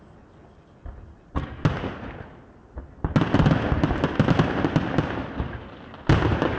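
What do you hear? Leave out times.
Aerial fireworks shells bursting one after another, each sharp bang trailing off in an echo.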